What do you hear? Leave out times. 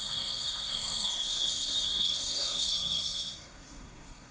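Background chirping of small animals.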